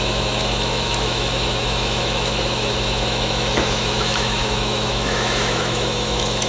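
Steady electrical mains hum with fan-like room noise. Two faint small clicks come about three and a half seconds in.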